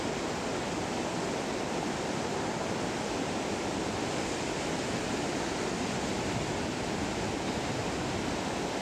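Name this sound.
ocean surf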